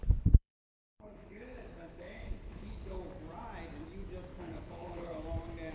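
A loud low rumble that cuts off abruptly about half a second in; after a short silence, a faint voice talking far off in an echoing covered arena.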